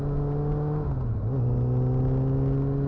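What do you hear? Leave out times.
A vehicle engine running under way.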